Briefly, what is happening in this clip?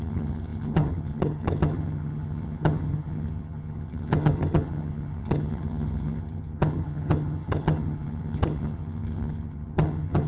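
Aerial fireworks bursting in rapid succession: a dense barrage of bangs and crackling.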